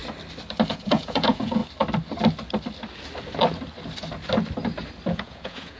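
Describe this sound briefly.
Ouessant sheep bleating, mixed with a quick run of knocks and clatter.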